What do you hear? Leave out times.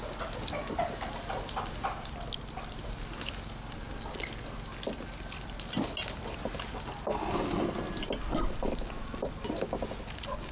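Knives and forks clicking and scraping on plates as people eat, scattered sharp clinks throughout.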